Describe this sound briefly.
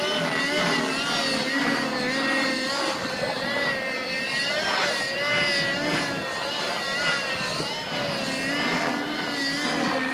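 Radio-controlled model helicopter flying, its motor and rotor whine wavering up and down in pitch as it manoeuvres.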